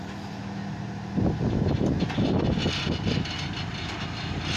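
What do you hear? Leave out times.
Heavy military bridge-laying truck's diesel engine running steadily as the truck unfolds its folding steel bridge span.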